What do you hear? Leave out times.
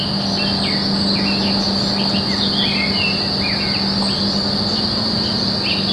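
Outdoor woodland ambience.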